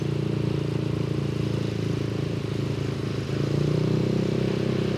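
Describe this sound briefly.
Yamaha NMAX 155 scooter's single-cylinder engine running steadily while riding.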